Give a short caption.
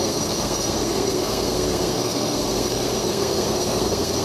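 Flux-cored arc welding against a loud, steady mechanical drone.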